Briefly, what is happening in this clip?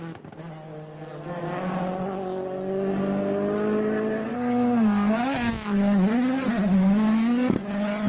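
Rally1 rally cars driven hard on a stage, the engine note rising and falling through gear changes and lifts. The sound changes abruptly several times as different passing cars are cut in.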